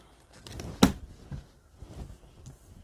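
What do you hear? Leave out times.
Tarot cards shuffled by hand: a string of sharp card snaps and rustles.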